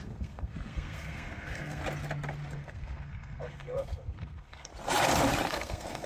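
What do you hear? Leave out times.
Loose rocks knocking and clattering as they are gathered and tossed by hand.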